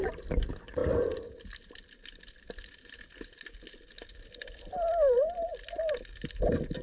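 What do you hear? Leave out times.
Sea water sloshing and gurgling around a camera at the surface.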